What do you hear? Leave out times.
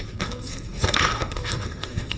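A tarot deck being shuffled by hand: a run of soft, irregular card riffles and taps.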